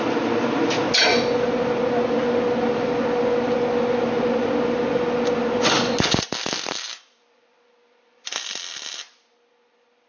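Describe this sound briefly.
MIG welder arc crackling steadily as beads are laid.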